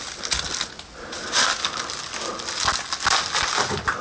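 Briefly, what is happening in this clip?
Footsteps crunching over loose stones and dry leaves.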